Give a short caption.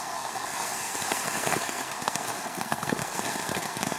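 Ground fountain firework spraying sparks.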